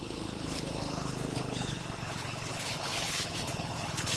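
A low rumble that swells to its loudest about one and a half seconds in and stays up, over outdoor background noise, with a short high chirp near the peak.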